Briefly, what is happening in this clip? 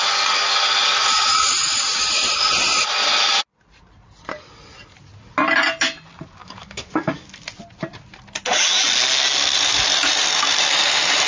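Benchtop bandsaw with a wood-cutting blade running and cutting 4 mm aluminium plate: a steady motor hum under harsh cutting noise.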